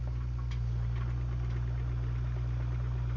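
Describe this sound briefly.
Kubota KX057-4 mini excavator's diesel engine running steadily under load, with several sharp cracks and snaps of branches as the brush is grabbed and crushed.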